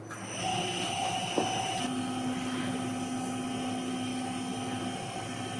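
Tormach 8L CNC lathe running a drill into the end of the bar stock: a steady machine whine with several held tones, setting in just after the start.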